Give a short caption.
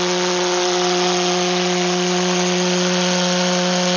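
Pulse jet engine running on thermally cracked propane, giving a steady one-pitch buzzing drone with a few brief dips.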